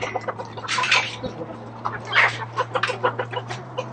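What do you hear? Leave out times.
A flock of chickens clucking, with many short calls coming in quick succession and overlapping.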